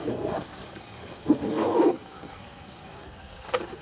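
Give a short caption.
Steady high-pitched chorus of insects such as crickets.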